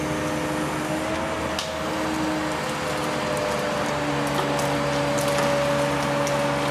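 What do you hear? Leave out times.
DOLL Tree Trimmer felling crane running with a steady machine hum.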